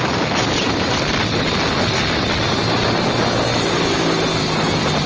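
Motorcycle riding at speed: wind rushing over the microphone with the engine running underneath, its steady drone coming through more clearly from about halfway.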